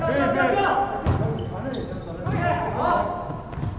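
Several people's voices calling out over each other, with one sharp smack of a volleyball about a second in.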